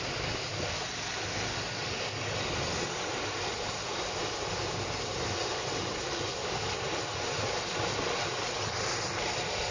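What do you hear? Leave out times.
Pilot-transfer helicopter with a ducted tail fan hovering low overhead, its rotor and turbine noise steady and loud.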